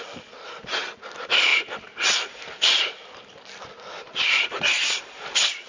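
A kickboxer's short, sharp hissing exhales, about eight of them, often two in quick succession, timed to his kicks and punches on a heavy bag.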